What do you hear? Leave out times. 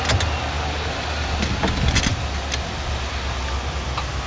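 Steady low rumble of a diesel freight locomotive.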